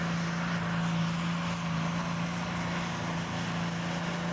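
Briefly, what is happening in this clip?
Turbocharged diesel engine of a super stock or pro stock pulling tractor running flat out under load as it drags the pull sled, a loud steady drone.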